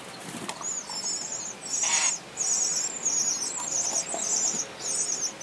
the starling brings food to his children
birds, noise, nature, recorder